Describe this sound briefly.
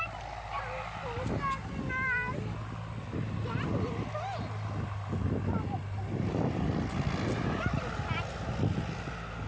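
Indistinct voices of people close by.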